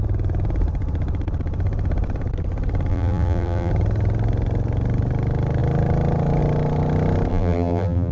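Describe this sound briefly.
Royal Enfield Classic 350's single-cylinder engine running under way, heard from on the motorcycle.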